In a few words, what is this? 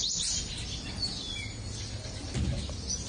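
bird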